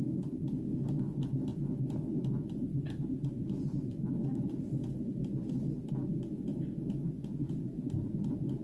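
Unborn baby's heartbeat played through the Doppler loudspeaker of a Sonicaid FM800 Encore CTG fetal monitor: a steady, continuous beat picked up by the ultrasound transducer on the mother's belly.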